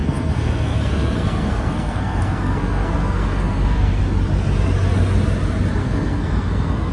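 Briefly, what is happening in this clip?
Steady low rumble of outdoor background noise, with no distinct sound standing out.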